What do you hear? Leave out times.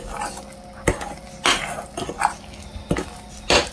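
A utensil scraping and knocking against a glass mixing bowl as vital wheat gluten is stirred into thick blended tofu batter. It is mostly soft scraping and squelching, with several sharp clinks against the glass.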